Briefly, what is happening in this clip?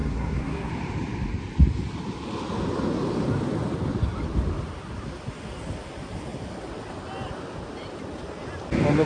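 Sea waves washing onto a sandy beach, swelling and ebbing, with wind buffeting the microphone.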